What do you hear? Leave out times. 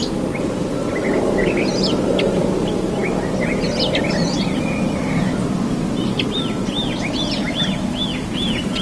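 A dawn chorus of several birds chirping and calling.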